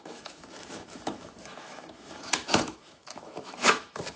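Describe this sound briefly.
A cardboard laptop box being opened with a knife: packing tape cut and torn and the cardboard and packaging rustling, in a string of short scrapes and rips.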